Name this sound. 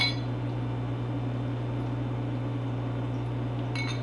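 glass clink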